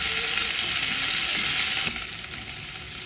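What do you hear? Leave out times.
Cashews dropped into hot oil sizzle briefly, with a few light clicks.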